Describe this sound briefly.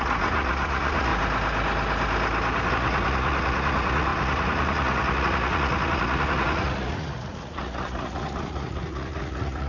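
Mercedes-Benz Atego truck's diesel engine idling steadily at about 500 rpm.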